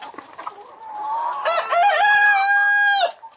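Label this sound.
rooster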